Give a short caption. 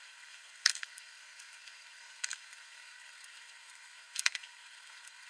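Wet paper pulp pressed and patted into place by hand on a plastic grid.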